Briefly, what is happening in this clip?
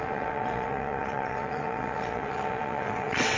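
Steady hum of distant machinery carrying a few fixed tones.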